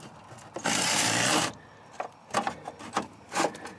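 Steel lift cable of a pop-up camper's roof-lift system being pulled and handled in its aluminium corner channel: light metallic clicks and rattles, with a brief scraping rush about a second in.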